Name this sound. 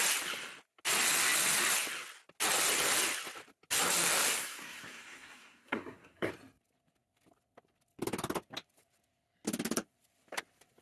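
hiss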